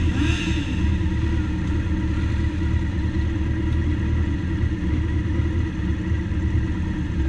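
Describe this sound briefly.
Motorcycle engines idling together: a steady low rumble that holds an even pitch throughout.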